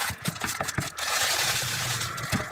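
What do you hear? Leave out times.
A sheet of paper being crumpled and crinkled by hand.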